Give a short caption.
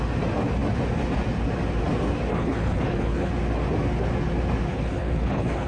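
Local train running along the track, a steady rumble with wheels clicking over rail joints.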